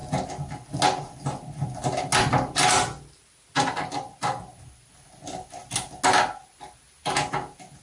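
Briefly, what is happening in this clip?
A small screw being driven to fix a speaker into the IBM PC 5150's metal case, with irregular clicks, scrapes and knocks of the screwdriver and handled parts.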